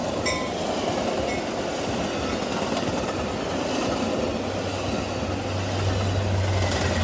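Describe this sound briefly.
Metra push-pull commuter train passing at speed without stopping: the cab car and bilevel coaches rush and clack over the rails.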